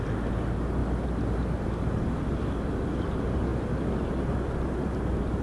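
Steady rushing noise with a low rumble from the Strokkur geyser's hot-spring vent, holding even throughout with no sudden burst.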